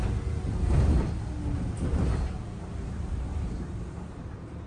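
City bus running, heard from inside the cabin: a deep engine and road rumble with a faint whining tone over it, growing quieter toward the end.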